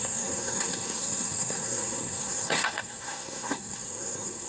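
Two sharp metallic clinks in quick succession about halfway through, then a fainter one, as a metal ladle is handled at a small steel wok. A steady high-pitched insect drone runs underneath.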